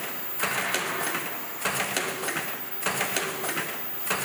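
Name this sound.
mask machine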